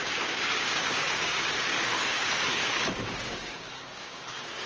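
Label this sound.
rain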